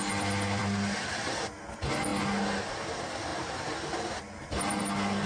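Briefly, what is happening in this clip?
Benchtop drill press running with a hole saw cutting through a wood block.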